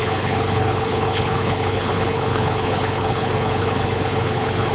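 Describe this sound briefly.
Small engine-driven machine of a pressure-washing rig running steadily at constant speed, a level drone with a steady hum, while chemical pre-treatment is sprayed through a fan-tip chemical gun.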